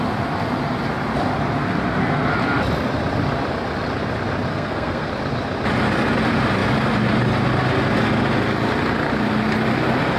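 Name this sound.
road traffic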